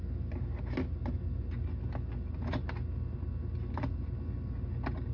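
Plastic board game miniatures clicking and tapping against a plastic box insert and each other as they are handled and picked out: about half a dozen irregular sharp clicks, the sharpest about a second in. A steady low hum runs underneath.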